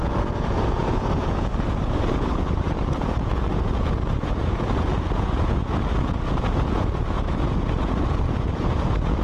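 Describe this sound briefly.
Wind buffeting on the microphone over the steady running of a motorcycle engine at road speed.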